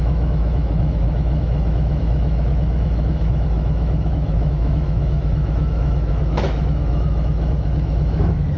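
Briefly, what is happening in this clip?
Harley-Davidson Street Glide Special's Milwaukee-Eight 114 V-twin running at a steady low idle rumble as the bike rolls slowly along.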